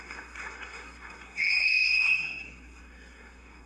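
Audience clapping for a graduate, then about one and a half seconds in one loud, shrill whistle, rising slightly in pitch and held for over a second; the clapping thins out after it.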